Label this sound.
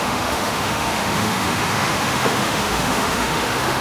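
vehicle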